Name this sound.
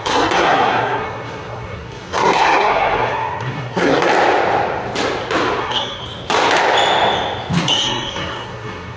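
squash ball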